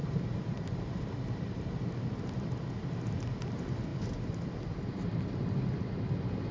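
Car driving through a strong sandstorm, heard from inside the cabin: a steady low rumble of road, engine and wind noise.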